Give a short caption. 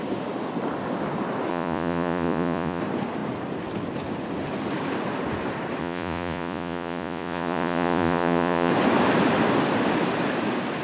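Ocean surf.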